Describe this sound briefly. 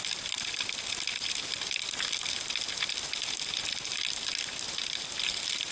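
Steady underwater crackling: countless tiny clicks and snaps, thin and high, with no deep sound under them.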